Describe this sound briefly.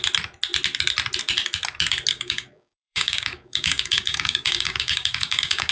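Fast typing on a Portal65 mechanical keyboard with an aluminium plate, factory-lubed Black Jacket light-tactile switches, GMK ABS keycaps and no dampening: dense runs of key clacks, broken by a few short pauses.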